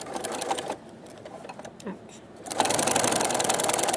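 Singer electric sewing machine stitching a denim jean hem: a short run of rapid, even stitches in the first second, then a longer, louder run beginning about two and a half seconds in.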